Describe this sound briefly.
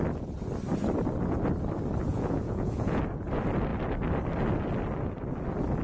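Jetboat with a Berkeley jet pump running at speed close by.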